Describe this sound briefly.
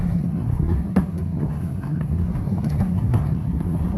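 An engine running steadily with a low, even hum, and a few sharp knocks as cases of canned sparkling water are handled and set down.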